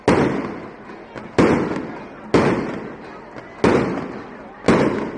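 Fireworks salute: five loud single bangs, about one every second and a quarter, each trailing off for about a second.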